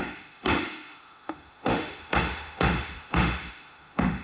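Hammer taps, about two a second with one lighter blow in the middle, driving a new park brake piston into its bore in an 8330T powershift transmission case. The piston is going in unusually hard and hanging up.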